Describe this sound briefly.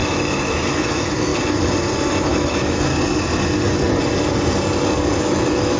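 CNC wood-turning lathe cutting a spinning wooden blank.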